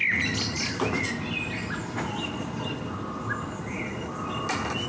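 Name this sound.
bird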